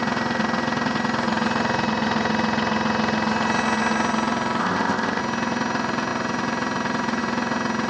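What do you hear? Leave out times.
Modified Miele W1 toy washing machine running a rinse: its small electric motor hums steadily as the drum turns with water inside.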